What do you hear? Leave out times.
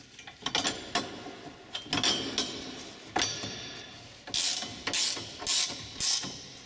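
Ratchet wrench clicking as the tow-hitch mounting bolts are run in and tightened, with clinks and rubs of metal bolts and shims being handled.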